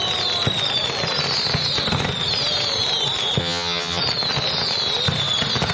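Fireworks going off in a rapid barrage: overlapping high whistles, each falling in pitch, come about two a second over steady crackling and popping.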